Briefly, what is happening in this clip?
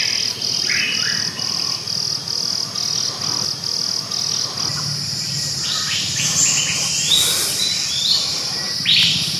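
Forest ambience: loud, short bird calls repeated over a fast, evenly pulsing insect buzz and a low hum.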